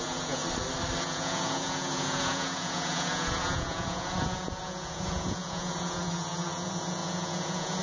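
Multirotor drone's electric motors and propellers humming steadily while it hovers in place.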